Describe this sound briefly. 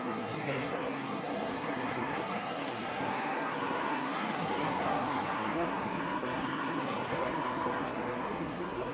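Boeing 767-300ERF freighter's twin jet engines passing low overhead on landing approach: a broad jet noise that builds to its loudest.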